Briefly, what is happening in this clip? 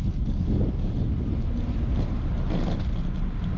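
Street traffic heard from a moving bicycle: a steady low rumble of passing cars.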